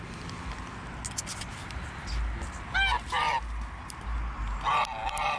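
White domestic waterfowl honking: two short calls about three seconds in, then a longer run of calls near the end, over low wind rumble on the microphone.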